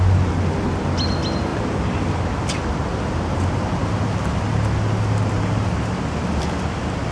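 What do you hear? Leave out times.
Outdoor ambience: a steady low rumble of distant traffic, with a few short high bird chirps.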